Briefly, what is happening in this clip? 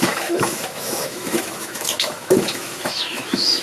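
Wooden spatula stirring and pressing thick carrot-and-garri fufu in a metal pot, with irregular knocks of the spatula against the pot.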